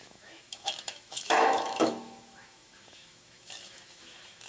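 A puppy's claws clicking and skittering on a tiled floor as it scrambles after a light plastic ball, with a loud knock and brief rattle about one and a half seconds in and a second knock just after.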